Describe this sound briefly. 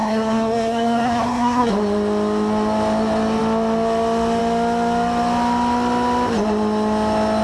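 Renault Clio Cup race car's engine heard from inside the cabin, pulling hard: its pitch climbs steadily and drops sharply at each of several gear changes.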